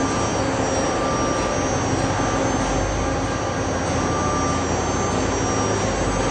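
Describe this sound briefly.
Doosan Puma 2000SY CNC lathe running under power with its spindle turning: a steady machine whirr over a low hum.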